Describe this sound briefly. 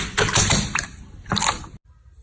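Hands squeezing and kneading a large mass of clear blue slime, giving irregular wet squelches, clicks and pops.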